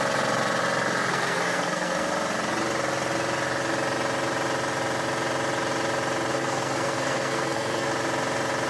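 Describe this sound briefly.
Haas TM-1 CNC mill's spindle milling Delrin, a loud, even hiss.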